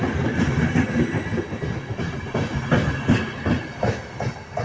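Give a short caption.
Trenitalia Intercity Notte passenger coaches rolling past slowly as the train pulls out of the station, wheels rumbling on the rails.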